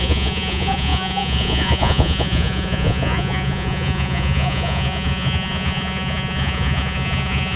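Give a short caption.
A boat's engine runs steadily with an even low hum, while people chat over it.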